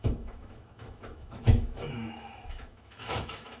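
A few knocks and clicks of a metal mounting bracket and screw being handled against a drywall wall, the loudest just before halfway, with a short scrape near the end.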